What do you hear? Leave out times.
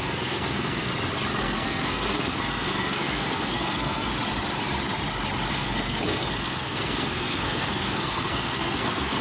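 Honda motorcycle engine of a tricycle running steadily while riding, heard from the sidecar with road and wind noise.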